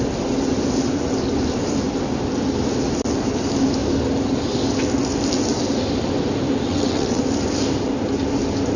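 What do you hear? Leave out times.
Soapy cleaning solution poured from a plastic container and splashing onto a wet carpet.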